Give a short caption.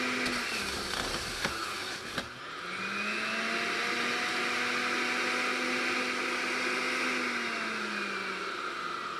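Centrifugal juicer's electric motor whirring as cucumbers are pushed down its feed chute.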